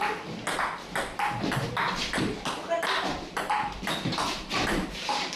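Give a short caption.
Table tennis rally.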